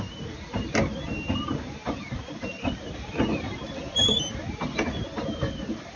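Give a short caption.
Plastic pedal boat under way on open water: a low, uneven rumble of wind and churning water with several sharp knocks from the boat.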